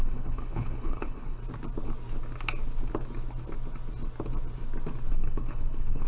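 Precision screwdriver driving a tiny screw into a plastic model part: light, scattered clicks and ticks of the metal tip turning in the screw head, with one sharper click about two and a half seconds in, over a steady low hum.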